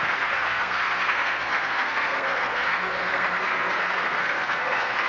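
A crowd applauding steadily and without a break, many hands clapping at once.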